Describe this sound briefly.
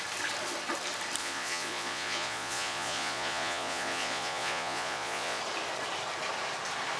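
Steady rushing hiss like running water, with a few faint light clicks and crinkles from the cat pawing at a foil-ribbon wand toy.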